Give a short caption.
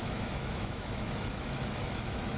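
Steady flight-deck noise of a Boeing 737-800 on final approach: a loud, even low rumble of airflow and engines.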